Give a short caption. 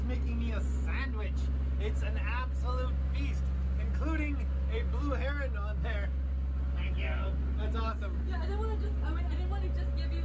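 A boat's inboard engine running underway, a steady low drone heard from inside the cabin.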